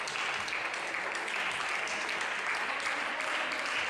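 Applause: dense, steady clapping from spectators and players, with some voices mixed in.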